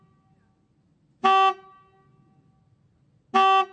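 A horn sounding two short toots about two seconds apart, each about a third of a second long with a brief ringing tail.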